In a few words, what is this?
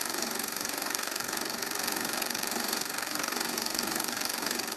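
film projector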